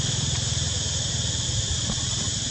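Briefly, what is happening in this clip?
Steady high-pitched insect drone holding in two high bands.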